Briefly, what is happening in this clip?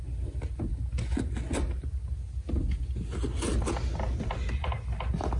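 Siamese cat tearing and biting a paper towel: irregular short ripping and rustling sounds of paper, some in quick clusters, over a steady low hum.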